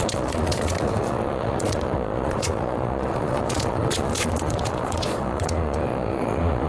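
Small plastic snack wrapper crinkling and tearing open in clusters of sharp crackles, which stop about five and a half seconds in, over a steady low background hum.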